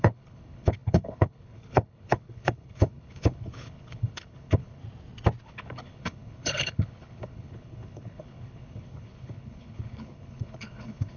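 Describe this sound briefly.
Cleaver blade striking a wooden chopping block as a peeled root vegetable is cut.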